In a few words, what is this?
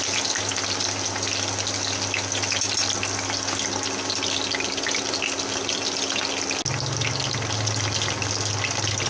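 frying oil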